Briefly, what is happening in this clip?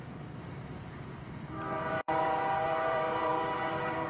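Union Pacific diesel locomotive's multi-note air horn sounding six blasts, the last four in the long-long-short-long pattern of a grade-crossing warning. Under the horn is the rumble of the locomotives and wheels growing louder as the train closes in and passes.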